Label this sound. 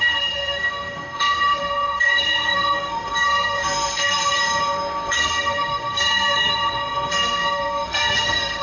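locomotive bell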